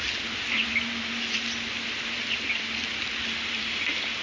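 Baby rabbits nibbling grass close by: a few faint, short crisp crunches scattered over a steady hiss.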